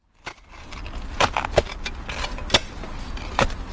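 Handling noise in the dark: a low rumble with a string of sharp knocks and clicks, about five of them louder, starting after a moment of dead silence.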